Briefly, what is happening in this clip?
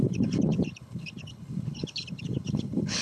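Young chicks peeping in quick runs of short, high, falling chirps, over the scuffling and wing-fluttering of a chick dust bathing in loose dirt.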